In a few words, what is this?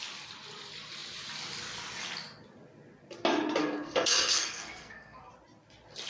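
pouring water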